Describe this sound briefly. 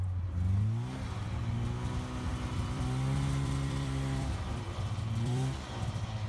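Snowmobile engine running under way, a steady drone whose pitch rises and falls several times as the throttle opens and eases.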